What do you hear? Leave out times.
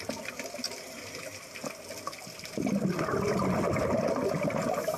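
A scuba diver breathing through a regulator underwater.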